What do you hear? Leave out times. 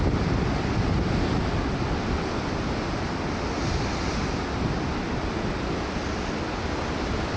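Storm surf breaking on a rocky shoreline under strong wind, a steady loud rush with wind buffeting the microphone.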